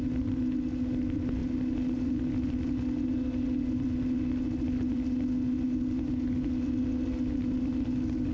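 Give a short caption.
Onboard sound of an RMRC Strix Strato-Surfer in cruise: its electric motor and propeller running at a steady, unchanging pitch, with wind rumbling over the airframe-mounted camera.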